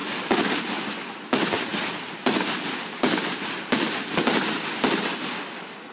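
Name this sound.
fireworks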